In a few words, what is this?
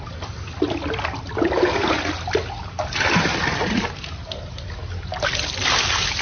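pouring water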